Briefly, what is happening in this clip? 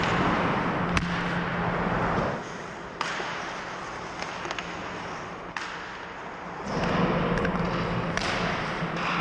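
Ice hockey sticks striking pucks.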